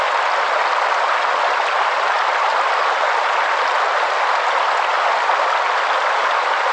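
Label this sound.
stream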